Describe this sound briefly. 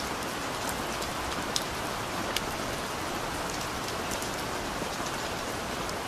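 Steady rain: an even hiss with scattered sharp ticks of individual drops.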